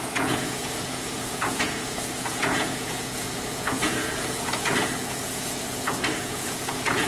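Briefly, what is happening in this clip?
Standing narrow-gauge steam locomotive 99 7242-3 with a steady steam hiss.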